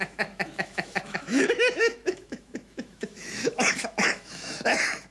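Studio audience laughing at a joke: a long stretch of dense, pulsing laughter that dies away at the end.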